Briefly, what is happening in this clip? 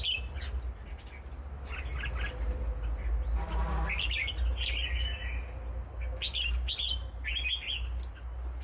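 Red-whiskered bulbul singing short, chirpy phrases again and again, over a low steady background rumble.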